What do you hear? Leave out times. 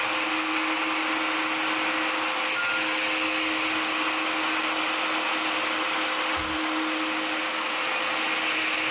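Angle grinder with a cut-off disc running steadily while cutting through a stainless steel trowel blade, a steady motor whine over the grinding noise.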